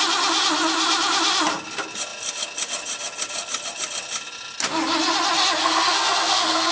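A 1979 Ford F100's 5.0 V8 being cranked over by the starter, with a steady pulsing churn. It is the first start attempt after five years sitting, with fresh fuel just put to it. The cranking breaks off about two seconds in, leaving a quieter rapid ticking for about three seconds, then cranking resumes just as loud.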